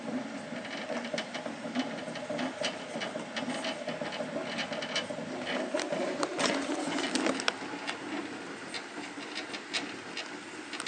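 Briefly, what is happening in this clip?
XYZ da Vinci 1.0A 3D printer printing, its stepper motors running near-silently on SilentStepStick drivers, so the motion is mostly a soft hum.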